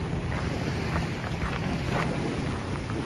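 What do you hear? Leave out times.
Wind blowing across the phone microphone, with irregular footsteps crunching on a sandy gravel trail and a low steady hum underneath.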